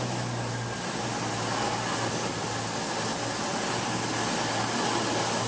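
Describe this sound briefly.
Cross Country Class 220 Voyager diesel-electric multiple unit running into the platform and drawing to a stand, its underfloor Cummins diesel engines humming under a steady rush of train noise.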